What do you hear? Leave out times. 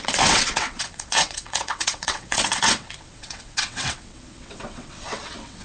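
Plastic model-kit packaging being handled: the cardboard box and its plastic-bagged runners.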